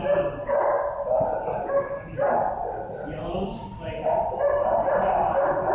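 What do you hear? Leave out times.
Dogs in a shelter kennel block barking, yipping and whining, a continuous din with no pause.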